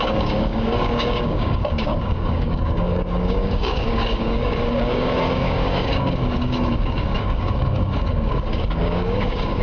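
Toyota 4x4 engine at rally pace, heard from inside the cabin, its pitch rising and falling repeatedly as it revs up and drops through gear changes. A few sharp knocks from the rough gravel track break through.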